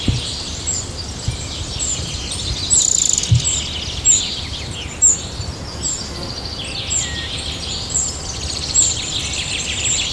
Palermo, Italia [hatoriyumi] - Uccelli e sterpaglie
Uccelli e sterpaglie